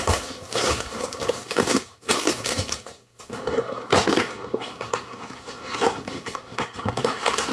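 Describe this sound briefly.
Cardboard trading-card box being torn open by hand and its wrapped card packs handled, with irregular crackling and rustling.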